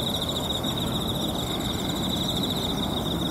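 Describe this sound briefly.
Insects chirring in grass.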